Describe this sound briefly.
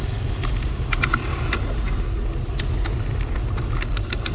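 Steady low rumble of wind buffeting the microphone and road noise from a moving bike.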